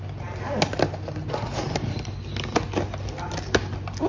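Scattered light clicks and taps over a steady low hum, with a short squeaky gliding sound near the end.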